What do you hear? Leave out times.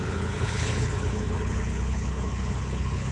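Auto-rickshaw's small engine running through city traffic, its note rising and falling with the throttle over steady road noise, with a few short higher-pitched sounds from the traffic.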